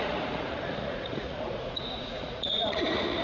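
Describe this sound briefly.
Basketball bouncing on a hardwood gym floor during a one-on-one game, with a few separate knocks and thuds and faint voices in the background.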